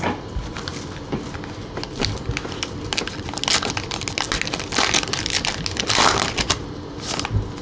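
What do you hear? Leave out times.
Plastic shrink-wrap torn off a trading-card blaster box and foil card packs crinkling and ripping open by hand: a long string of irregular crinkles and tears, with a few louder rips among them.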